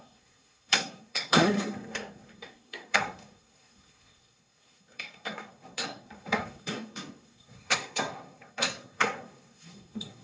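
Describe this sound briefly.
Ratchet wrench clicking in short runs of strokes with brief pauses between, tightening a part of a coilover shock back up.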